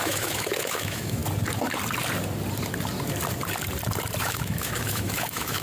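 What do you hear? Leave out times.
Hands sloshing and squeezing wet sand in a basin of water: irregular splashing and trickling as clumps of sand are worked, crumbled and lifted out.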